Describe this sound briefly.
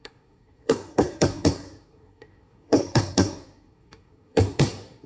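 Claw hammer tapping a steel nail set to sink nail heads just below the surface of pine boards.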